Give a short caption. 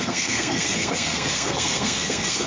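Mount Washington Cog Railway steam locomotive working.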